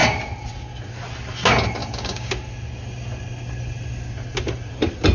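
A metal baking sheet knocks against the oven rack as it is set in and slid into a GE oven, with sharp clanks about half a second and one and a half seconds in. Near the end come a few more knocks as the rack goes in, then the oven door shuts with a heavy thud, the loudest sound.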